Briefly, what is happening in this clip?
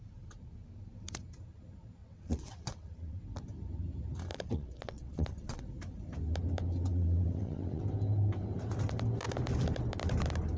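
Car cabin noise.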